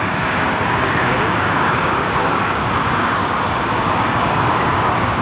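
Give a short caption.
Jet airliner engines running, a steady, even rushing noise.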